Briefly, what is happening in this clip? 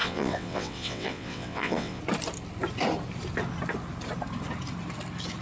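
Irregular sharp clacks and knocks as fired bricks are carried in rope slings over a bamboo-slat ramp, over a steady low hum.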